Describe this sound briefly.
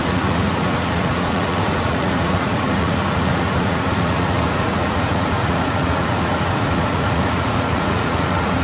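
Coffee milling machinery running: green coffee beans streaming and rattling down a metal chute onto a sorting table, in a loud steady hiss over a constant machine hum.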